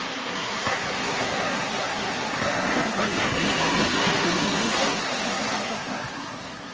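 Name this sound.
ocean surf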